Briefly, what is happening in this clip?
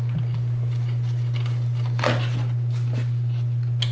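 Small handling clicks of a new front strut and spring assembly being pushed up into place in the wheel well.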